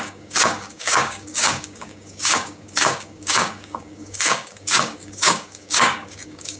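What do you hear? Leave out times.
Green onions being sliced finely with a kitchen knife on a wooden cutting board.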